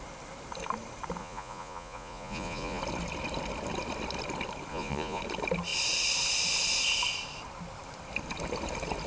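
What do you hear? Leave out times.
Scuba diver breathing through a regulator, heard underwater through a camera housing.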